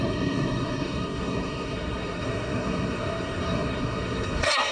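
Train running with a steady low engine hum. About four and a half seconds in, a train horn gives one very short, sharp toot that dips slightly in pitch.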